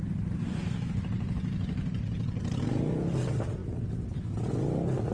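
Several motorcycle engines running together in a steady low rumble, with revs rising and falling a few times as bikes pull off. A car door handle clicks near the end.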